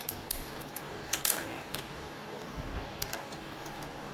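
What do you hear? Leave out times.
Metal hand tools, a socket among them, clinking and clicking several times.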